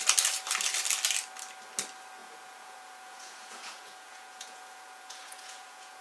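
Crinkling and tearing of a candy wrapper as a Reese's Big Cup is unwrapped, a dense crackle for about a second and a half, then a single click. After that, a quiet stretch with a few faint knocks in the background, which sound like a cat raiding the fridge.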